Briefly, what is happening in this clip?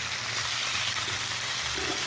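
Marinated pork pieces searing in a hot pan on medium-high heat.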